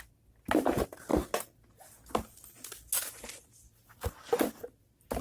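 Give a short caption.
Paper and cardboard being handled: an instruction sheet and a cardboard box crinkling and rustling, with irregular knocks and taps as things are moved about in the box.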